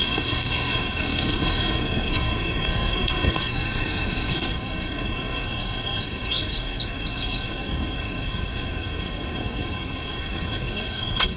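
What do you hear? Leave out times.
Insects trilling in a steady high-pitched drone.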